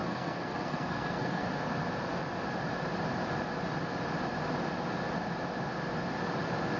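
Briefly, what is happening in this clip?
Mazak M5 CNC lathe powered up and running, giving a steady mechanical noise with several steady whining tones held at an even level.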